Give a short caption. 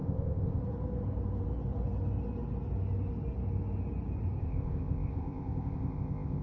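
Steady rumble of a JR Yamanote Line commuter train running, heard from inside the passenger car, with a low hum and a faint high whine through most of it.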